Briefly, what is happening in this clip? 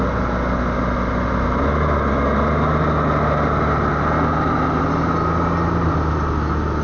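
Diesel tractor engines working under load while a tractor stuck in the mud is towed out with a rope.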